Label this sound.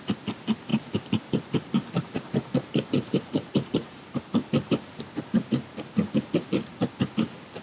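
felting needle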